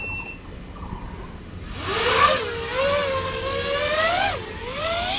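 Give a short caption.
A 5-inch GEPRC Mark5 FPV quadcopter's motors and propellers whining.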